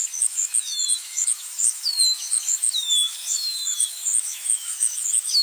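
Forest wildlife ambience: short high chirps repeat steadily several times a second, over falling whistled bird calls that come about once a second.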